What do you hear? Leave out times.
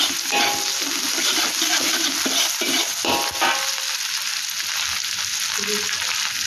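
Chili paste sizzling in hot oil in a wok while a metal spatula scrapes and stirs it, the scraping coming in runs with short metallic ringing.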